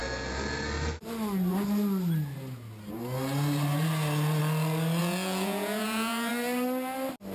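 Rally car engine at racing speed. It runs steadily at first, then after an abrupt cut it revs up and drops back, and then climbs in one long steady rise under hard acceleration through a single gear. The sound cuts off abruptly near the end.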